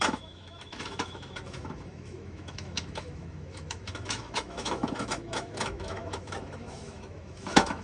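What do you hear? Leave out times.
Tool work on a gas stove.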